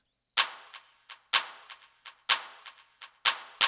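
Drum-machine handclap samples layered with a Roland TR-808 snare, playing back in a programmed techno-house pattern: four loud, sharp hits about a second apart, each with a short reverb tail, with quieter ticks between them.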